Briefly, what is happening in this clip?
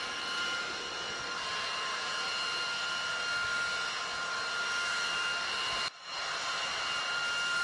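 Jet turbine engine running steadily.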